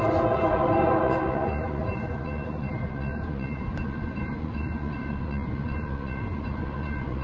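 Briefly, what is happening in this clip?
Approaching Union Pacific freight locomotive sounding its air horn.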